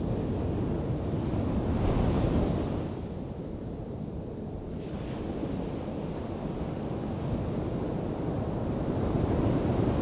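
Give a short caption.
Sea surf breaking and washing on a sandy beach, mixed with wind buffeting the microphone. The rush swells and ebbs.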